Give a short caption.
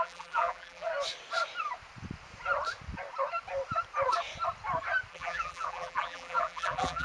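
A pack of beagles in full cry, many hounds giving tongue at once in a continuous chorus of baying, as they hunt a scent.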